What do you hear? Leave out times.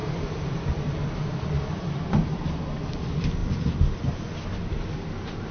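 Rooftop RV air conditioner running with its fan on high, a steady low rumble and hum.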